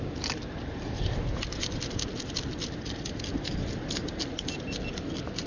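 Fish being scaled with a knife: rapid, irregular scraping clicks as the scales come off, over a steady low rumble.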